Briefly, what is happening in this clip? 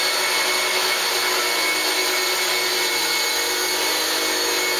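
Electric 450-size RC helicopter flying with a scale UH-1 Huey fuselage: a steady high-pitched whine from its electric motor and gears over the swish of the spinning rotors.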